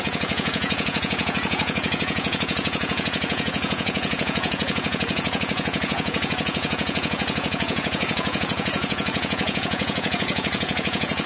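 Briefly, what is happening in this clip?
An engine running steadily with a rapid, even pulse, at a constant level.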